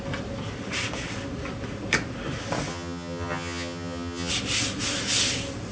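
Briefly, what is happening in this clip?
Hands sliding and pressing over a BuildTak FlexPlate, the flexible build sheet of a 3D printer, as it is seated onto its magnetic base. Scattered light clicks and taps come first.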